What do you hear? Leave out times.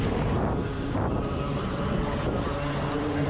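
Rush of wind over a helmet camera and BMX tyres rolling on a dirt track during a race run, a loud, steady noise.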